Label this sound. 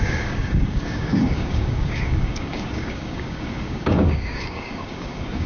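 wind noise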